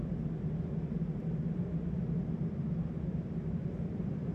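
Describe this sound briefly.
Korail Class 312000 'Cube' electric multiple unit on Seoul Subway Line 1 pulling out of the station.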